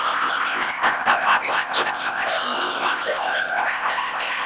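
Studio audience laughing steadily, many voices at once.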